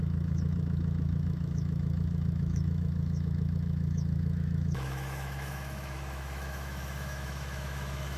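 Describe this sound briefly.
Steady hum of a motor vehicle's engine running.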